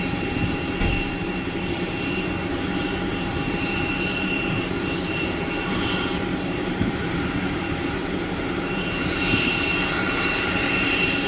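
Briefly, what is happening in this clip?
Steady jet-engine noise: a continuous rumbling roar with a high whine and a lower tone held over it, swelling slightly a few times.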